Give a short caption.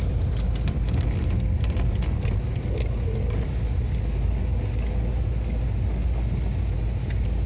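Car driving on a snow-covered road, heard from inside the cabin.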